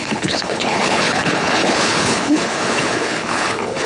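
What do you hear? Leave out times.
Soft whispering.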